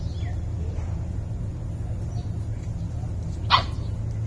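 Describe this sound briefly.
Puppies barking briefly while they play-fight: a few short, high barks.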